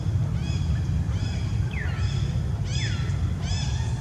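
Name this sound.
animal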